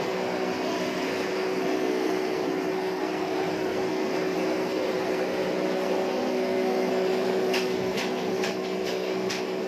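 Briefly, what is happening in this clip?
Electric posho mill (hammer mill) running steadily while grinding maize and cassava into flour, a constant machine drone with a low hum.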